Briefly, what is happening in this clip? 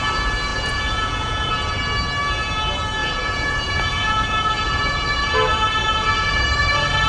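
An emergency-vehicle siren sounding throughout, its tone stepping back and forth between pitches, over low city street rumble.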